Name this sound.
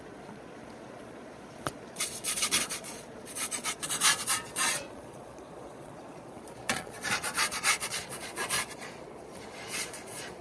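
scraping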